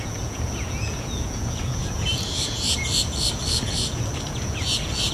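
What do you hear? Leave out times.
Outdoor bird-and-insect ambience: a steady high-pitched buzz runs under several bursts of rapid, repeated bird chirping.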